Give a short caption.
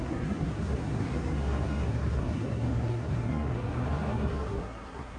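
A boat's engine drones low under wind buffeting the microphone and the rush of water.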